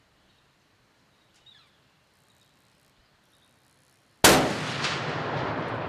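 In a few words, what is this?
rifle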